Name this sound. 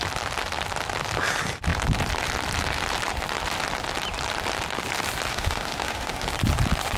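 microphone noise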